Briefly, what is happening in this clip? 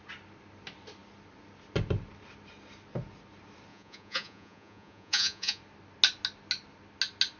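Electric hand mixer whirring at low speed in stiff meringue.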